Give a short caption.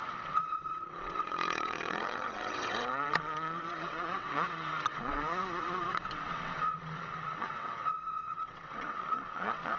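KTM 150 SX two-stroke motocross engine revving hard, its pitch climbing and dropping back over and over as the throttle is opened and shut through the turns and jumps, with a few brief lulls when the throttle is closed.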